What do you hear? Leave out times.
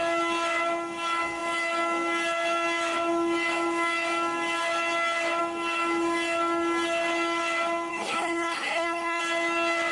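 Multi-head CNC wood carving machine running: its router spindles whine at one steady high pitch while the bits cut the wooden blanks, with uneven cutting noise over the whine.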